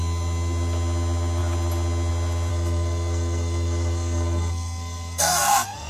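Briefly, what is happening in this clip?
Einhell electric saw-chain sharpener.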